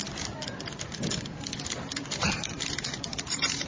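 Aluminium foil crinkling as hands handle a fish on it: a quick, irregular run of crackles.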